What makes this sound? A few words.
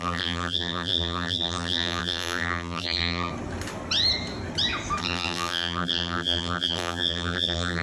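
cockatiel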